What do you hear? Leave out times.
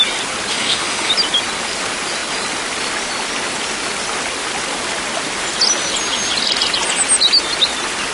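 Outdoor nature ambience.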